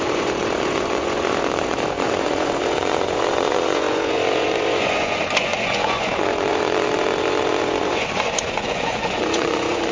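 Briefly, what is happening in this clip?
Racing kart engine running hard at high revs, a steady buzzing note.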